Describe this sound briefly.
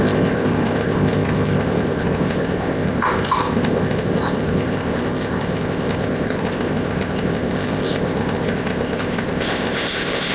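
Broccoli sautéing in a nonstick frying pan.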